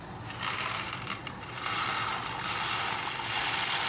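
Dry macaroni poured from a cardboard box into a saucepan of boiling water. It starts about half a second in with a clatter of pieces, then becomes a steady rattling rush that grows a little louder.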